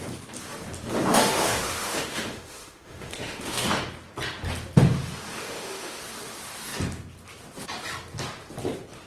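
Cardboard boxes handled on a wooden workbench: the outer shipping carton's flaps and sides scraping and rustling as it is turned over, a thump about four and a half seconds in as it comes down upside down, then the printed inner box sliding out against the cardboard and bench.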